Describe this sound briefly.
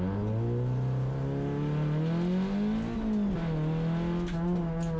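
A Honda D16A1 four-cylinder engine in a third-generation Civic, heard from inside the cabin while driven flat out.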